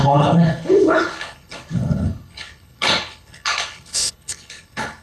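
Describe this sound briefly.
Short wordless voice sounds from people close by.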